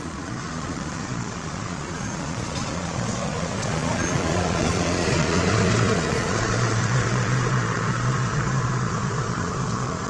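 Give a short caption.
Steady outdoor background noise with a motor vehicle's engine running close by.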